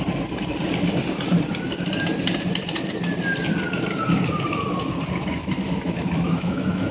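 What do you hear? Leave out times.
N scale model freight train running on the track: a steady hum with continual small clicks and rattles from the passing cars.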